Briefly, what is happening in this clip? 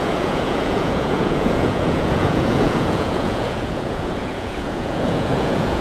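Sea surf washing against a rocky shore in a steady rush, swelling and easing slightly, with wind buffeting the microphone.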